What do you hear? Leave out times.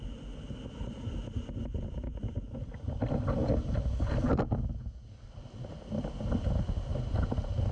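Whitewater rapid rushing around an inflatable rowing raft, heavily mixed with wind buffeting on the camera's microphone.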